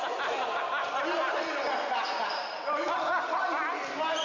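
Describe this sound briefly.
Basketball game in a large gym: the ball bouncing on the court floor amid players' indistinct shouts and calls, echoing around the hall.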